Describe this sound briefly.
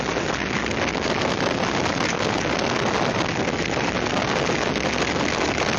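North American T-28C Trojan's nine-cylinder Wright R-1820 Cyclone radial engine running with its propeller turning while the plane taxis, mixed with heavy wind rushing over the microphone. The noise grows steadily louder through the stretch.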